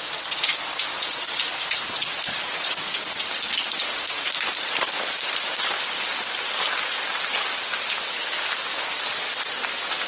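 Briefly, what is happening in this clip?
Rain falling through forest: a steady hiss with many sharp, close drop taps.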